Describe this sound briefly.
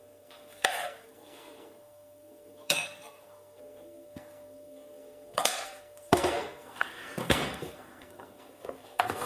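A metal spoon clinking and scraping against a stainless steel bowl and china plates as beetroot salad is served out.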